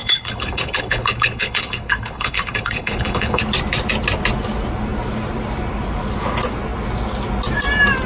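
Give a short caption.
Chopsticks whisking raw eggs in an enamel bowl.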